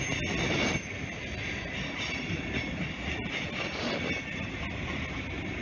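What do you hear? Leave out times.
Railroad tank cars rolling past close by: steel wheels rumbling on the rails, with thin high-pitched wheel squeal over the top.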